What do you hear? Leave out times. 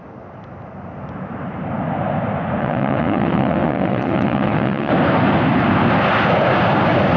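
Boeing 737-700's CFM56 jet engines on reverse thrust during the landing roll.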